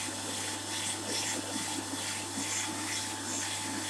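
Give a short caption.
Hyco push-button electric hand dryer running: a steady rush of air over a low motor hum and a faint steady whine.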